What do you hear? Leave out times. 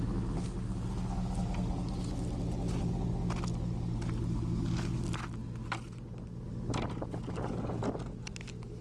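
Chevrolet Silverado's 4.8-litre V8 running steadily through a new stainless steel resonator muffler with a built-in H-pipe. Footsteps crunch over leaves and gravel, with scuffs and clicks close to the microphone.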